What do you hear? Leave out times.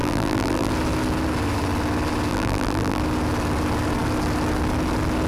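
Supercharged Ford engine of a flat-bottom hot rod boat running steadily while cruising.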